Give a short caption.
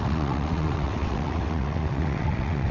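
Low, steady rumble of cars and a van idling in a queue at a red light, with general road traffic noise.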